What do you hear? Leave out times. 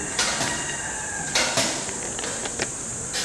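About half a dozen sharp knocks at uneven intervals over a steady hiss of background noise.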